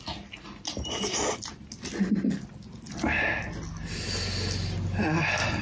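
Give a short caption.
Chewing and eating sounds of spicy instant noodles: many small clicks and bites.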